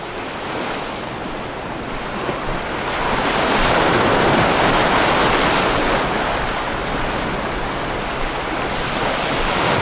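A rushing wash of noise like surf on a shore. It swells to its loudest about four to six seconds in, then eases off a little.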